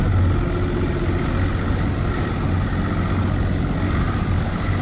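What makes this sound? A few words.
outboard motor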